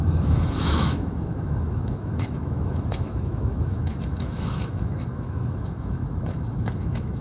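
Fingers rubbing dirt off a freshly dug coin: soft scratchy rubbing with many small clicks, over a steady low rumble.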